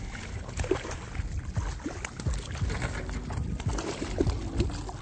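Water splashing and trickling, with small irregular splashes and knocks over a steady low rumble of moving water.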